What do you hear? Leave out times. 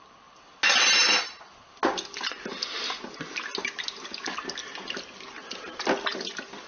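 A metal spoon stirring yogurt into a watery chicken-and-mushroom sauce in a multicooker's cooking bowl.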